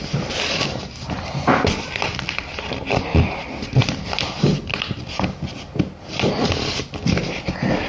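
A sheet of paper being folded and creased by hand on a tabletop: irregular soft rustles, crinkles and small clicks as the fingers press the folds.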